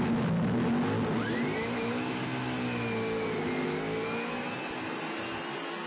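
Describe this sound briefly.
Ford Mustang drag car's engine running loud, heard from inside the car.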